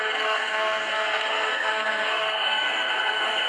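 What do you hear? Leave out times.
Handheld RF meter's speaker giving a steady loud buzzing hiss with several steady tones through it: the audio of the cell-tower microwave signals it is picking up at a high level.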